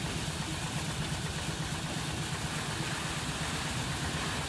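MZC-4B threshing machine running steadily while sheaves of grain are fed into its drum, a continuous mechanical drone with a strong low hum.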